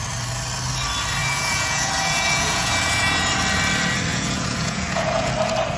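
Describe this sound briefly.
Electric toy trains running on plastic track, a steady mechanical whir.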